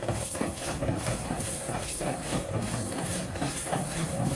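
Large double-headed barrel drum beaten with a stick in a steady, repeating rhythm, with split-bamboo clappers clattering along.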